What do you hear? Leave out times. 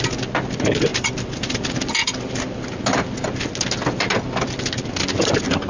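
Scattered clicks and metal knocks as a long straight edge is laid across a steel trailer frame and worked into place.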